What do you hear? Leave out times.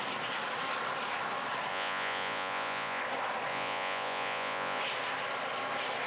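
A lashup of four diesel locomotives hauling a freight train past, with steady engine noise and no break or change.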